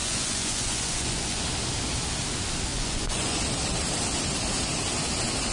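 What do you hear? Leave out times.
Floodwater rushing over the steps of a weir, a steady loud rushing of falling water that shifts abruptly in tone a few times.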